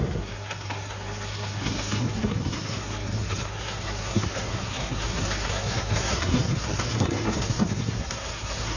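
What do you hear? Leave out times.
Farm tractor's diesel engine running steadily as it pulls a trailed harvesting machine through a standing cereal crop.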